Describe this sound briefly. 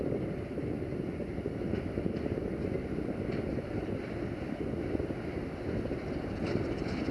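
Electroputere 060-DA diesel-electric locomotive with its Sulzer diesel engine running steadily as it hauls a freight train slowly across the points.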